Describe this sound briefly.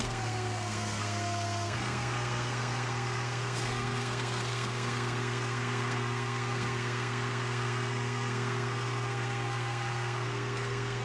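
Car crusher's engine running steadily.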